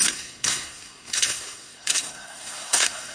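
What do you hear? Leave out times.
Weeds pulled up by hand: irregular sharp rustles and snaps of dry stems and roots tearing out of the soil. A rooster crows faintly a few times.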